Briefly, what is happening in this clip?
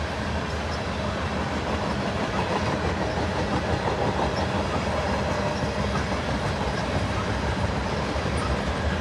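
Freight cars of a long mixed train, tank cars and covered hoppers, rolling past in a steady rumble with a clatter of wheels over the rail.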